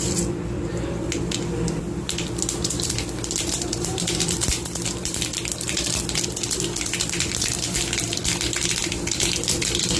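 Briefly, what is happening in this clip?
Mustard-seed tempering crackling and sizzling in hot oil in an aluminium kadai.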